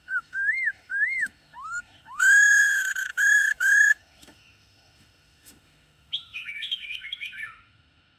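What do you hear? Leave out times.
Black-throated laughingthrushes calling.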